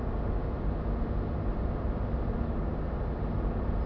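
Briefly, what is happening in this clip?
Powder-coating booth running: a steady drone of the booth's extraction system with the constant hiss of a powder spray gun's compressed air as it coats steel parts.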